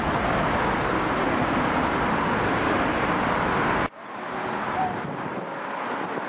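Jet noise from the E-7A Wedgetail's two turbofan engines as the aircraft flies low and banks: a loud, steady rush. About four seconds in it cuts off abruptly, and a fainter rush of the same aircraft, now farther away, follows.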